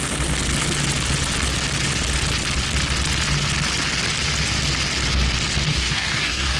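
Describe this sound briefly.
BMW 1M at track speed, heard from outside the car by the front left wheel: a steady rush of wind on the microphone, with tyre and engine noise underneath.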